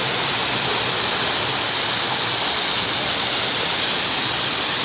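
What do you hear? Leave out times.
Stream water rushing steadily over rocks in small waterfall cascades, close by.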